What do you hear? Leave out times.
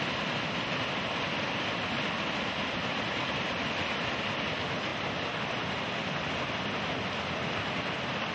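River rapids rushing over rocks: a loud, steady roar of white water that does not change.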